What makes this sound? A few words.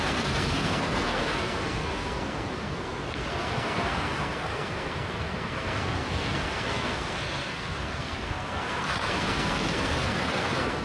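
ocean waves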